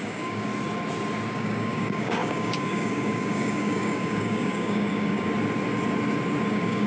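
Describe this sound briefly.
Automatic car wash machinery and water spray heard from inside the car: a steady rumbling wash with scattered clicks and spatters.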